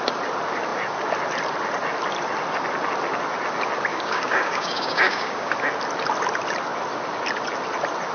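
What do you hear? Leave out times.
Small sea waves washing steadily onto a sandy beach.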